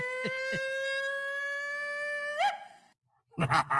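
A long, held, horn-like note whose pitch climbs slowly and steadily, ending in a quick upward flick and cutting off about three seconds in. A few short, low, sliding sounds lie under it in the first second.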